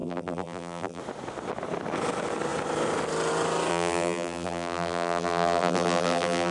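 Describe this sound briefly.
Chevy prerunner pickup truck's engine accelerating.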